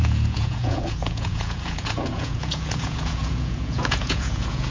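Plastic packaging of a taped parcel crinkling and crackling, with irregular sharp clicks as fingers pick at the wrapping and tape. A low steady rumble runs underneath.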